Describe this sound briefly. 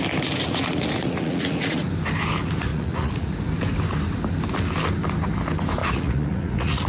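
Paper pages flipping and plastic wrapping crinkling as a booklet and packaged items are handled, with scattered soft clicks and rustles.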